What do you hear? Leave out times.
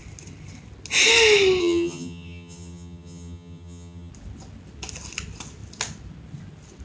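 Purple glitter slime being squished and pulled in the hands: scattered small sticky clicks and crackles.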